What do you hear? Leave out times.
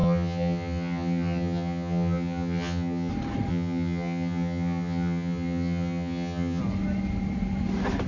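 Passengers chattering while boarding a Boeing 767 through the jet bridge.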